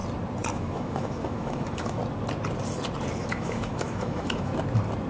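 Crunchy biting and chewing of unripe green mango slices: scattered crisp crunches, the loudest about half a second in.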